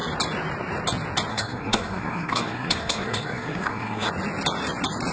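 A quick, irregular run of sharp clicks, a few to the second, over steady background noise.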